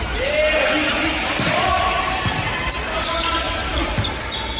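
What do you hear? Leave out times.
Indoor volleyball rally: players shout and call to each other, and the ball is struck and hits the floor with sharp smacks.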